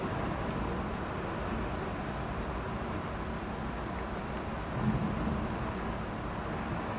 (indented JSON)
{
  "title": "Ave, Ridgewood, NY, USA - Severe Thunderstorm, NYC",
  "date": "2018-08-07 19:50:00",
  "description": "Recording of the severe thunderstorm that hit NYC after a hot and humid afternoon.\nContact mic placed on the apartment window + Zoom H6",
  "latitude": "40.70",
  "longitude": "-73.90",
  "altitude": "28",
  "timezone": "GMT+1"
}